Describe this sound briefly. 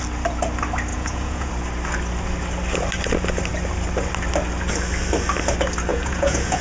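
Small splashes and water patter from aquatic turtles paddling at the surface of an aquarium as they beg for food, over a steady low hum.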